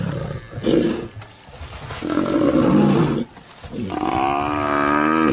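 An African buffalo bellowing in distress as lionesses bring it down, mixed with growling. There is a run of separate calls, the last a long, wavering, pitched bellow about three and a half seconds in.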